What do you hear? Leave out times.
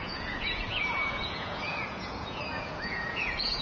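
Several birds chirping and calling in short, overlapping notes and trills over a steady background hiss of forest ambience.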